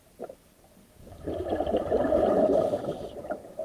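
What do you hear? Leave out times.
Scuba regulator exhaust heard underwater.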